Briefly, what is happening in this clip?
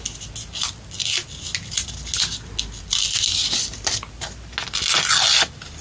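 Thin vellum paper being torn by hand in a series of short, irregular little rips around its edges to give it a rough, ragged edge.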